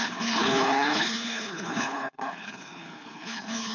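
Small two-stroke engine of a radio-controlled truck revving up and down several times, then holding a steadier note near the end.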